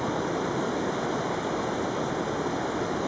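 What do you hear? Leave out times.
A creek in full flood, risen to around seven feet, rushing as a loud, steady roar of fast, churning muddy whitewater over rocks.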